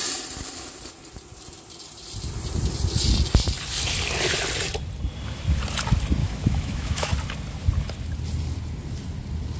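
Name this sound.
pouring water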